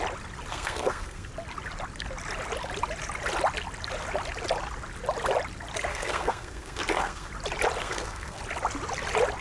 Lithuania, Mindunai, on lakeshore
evening on the lakeshore...lots of human sounds:)
July 2014